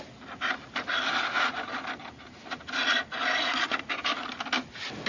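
Stick welding electrodes (6011, 3/32") scraping and clicking against each other as a hand sorts through a box of rods and draws one out. It comes in two scraping spells with a sharp click near the end.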